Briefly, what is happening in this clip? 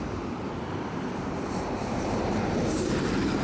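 Road traffic on a wide city street.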